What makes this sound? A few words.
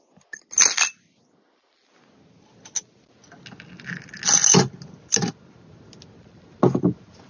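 coins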